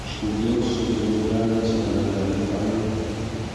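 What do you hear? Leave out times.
A person's voice in a large church, with a steady low rumble underneath.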